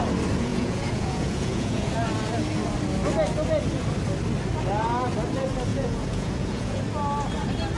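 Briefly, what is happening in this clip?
Several people talking over a steady rumble of street traffic.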